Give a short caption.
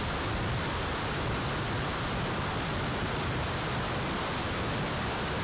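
Model jet turbine at speed, heard through an onboard camera's microphone: a loud, steady rush of wind over a high, thin turbine whine.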